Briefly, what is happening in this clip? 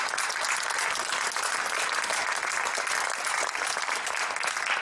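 A piano's final chord dies away.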